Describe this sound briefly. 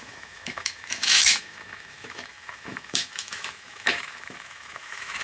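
Small plastic clicks as a Beyblade top is fitted onto its launcher.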